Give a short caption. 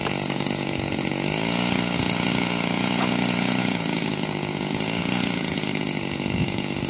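DLE 35cc single-cylinder two-stroke petrol engine on a large RC Spitfire model.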